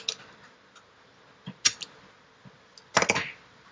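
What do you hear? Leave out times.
Spring-loaded desoldering pump (solder sucker) worked at a soldered pin.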